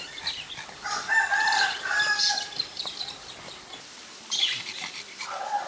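A rooster crowing: one drawn-out crow of about a second and a half, starting a little over half a second in. A shorter call follows near the end.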